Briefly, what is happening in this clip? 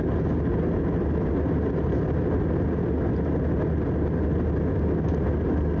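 Steady cabin noise of a jet airliner in flight, heard from inside at a window seat: engines and rushing air make an even low rumble with a steady low hum.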